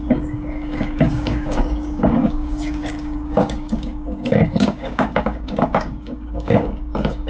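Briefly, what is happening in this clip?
Black PVC electrical tape being pulled off its roll and wrapped around a bundle of wires, with short irregular rasps of the tape unwinding and small clicks and knocks as the wires and roll are handled against a wooden bench. A steady low hum sits underneath.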